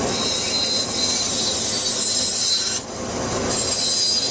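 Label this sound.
bandsaw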